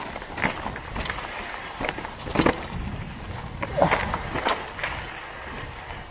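Kona Process 134 mountain bike riding down a rough dirt trail: tyres rumbling over rocks and ruts, with irregular sharp knocks and rattles from the bike as it hits bumps.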